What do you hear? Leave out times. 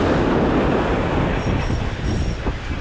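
Surf washing up the beach, with wind buffeting the microphone.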